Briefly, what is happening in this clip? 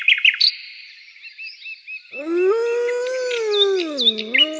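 Songbirds chirping.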